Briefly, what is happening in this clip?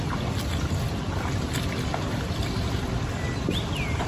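Steady low rumble of wind buffeting the microphone over an open rice paddy.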